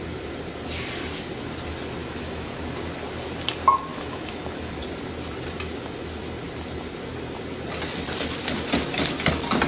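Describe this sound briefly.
Egg fried rice frying in a carbon-steel wok.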